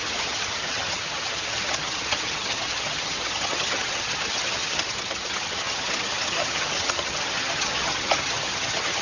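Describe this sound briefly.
Steady heavy rain falling in a thunderstorm, with many sharp ticks of drops hitting close by.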